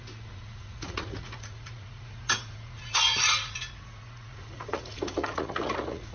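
Knocks and clatter of loose gear being handled and moved about inside a small boat as it is emptied, with a loud metallic rattle about two and a half seconds in and a run of softer knocks and rubbing near the end, over a steady low hum.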